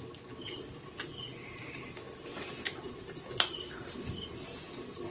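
Crickets chirping steadily, a continuous high trill with a few faint clicks around the middle.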